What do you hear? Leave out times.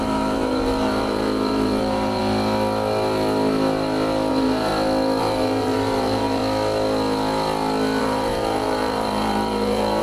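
Air compressor motor running at a steady pitch.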